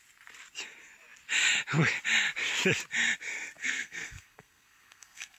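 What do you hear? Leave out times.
Brush and branches rustling and scraping as mountain bikes are pushed through dense scrub, with scattered clicks and knocks from the bikes.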